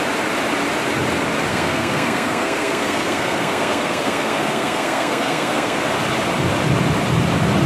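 Heavy tropical rain pouring steadily. Near the end a low rumble swells up under the rain.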